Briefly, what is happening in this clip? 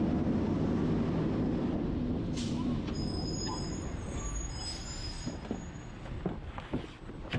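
Garbage truck engine running and revving.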